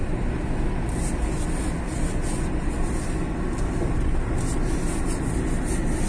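Car driving along a road, a steady rumble of engine and tyre noise heard from inside the cabin.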